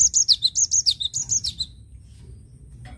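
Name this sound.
tit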